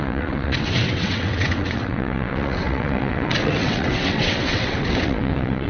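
Dry split lentils (dal) rustling and pattering as handfuls are scooped and swept on a steel plate and poured into a glass jar, in two stretches of grainy rustle over a steady low background noise.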